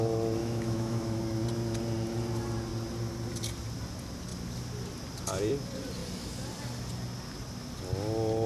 Aclimação, São Paulo - State of São Paulo, Brésil - Krishna Believers
In the park Aclimaçao in Sao Paulo, two people are meditating for Krishna.
People are walking around, the city is in background.
Recorded by a Binaural Setup with 2 x Sanken COS11D on a Handy Recorder Zoom H1
Sound Reference: 170213ZOOM0009
13 February, 18:00